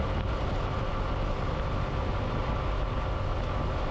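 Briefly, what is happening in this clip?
On-board sound of a vehicle cruising at a steady speed: a continuous engine hum over wind and road rumble.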